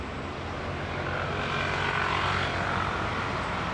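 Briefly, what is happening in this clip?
Drone of a passing engine.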